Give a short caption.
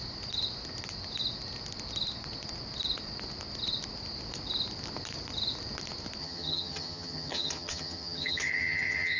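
Insects chirping, a steady high trill pulsing in an even, slow rhythm, over the irregular crackles and pops of a campfire.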